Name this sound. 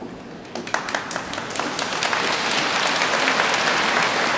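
applause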